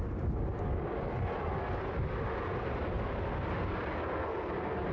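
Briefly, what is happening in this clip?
Loud, steady jet noise from F/A-18D Hornet fighters' twin turbofan engines, with afterburners lit as a jet climbs away.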